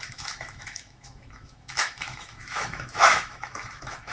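A stack of glossy chrome-finish football trading cards being flipped and slid against one another: a run of dry, scratchy swishes, with two louder swipes about two and three seconds in.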